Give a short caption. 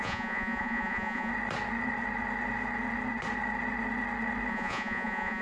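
Thermomix food processor running steadily at low stirring speed while it fries a leek sofrito, giving a constant hum with a high whine.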